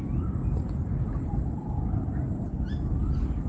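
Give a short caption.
Outdoor ambience with birds giving short, scattered calls over a steady low rumble and a faint thin high-pitched whine. The swimming monitor lizard itself is not heard.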